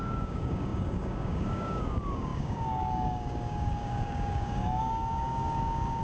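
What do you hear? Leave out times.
Electric motor and propeller of an Apprentice S 15e RC trainer plane whining in flight, with wind rushing past.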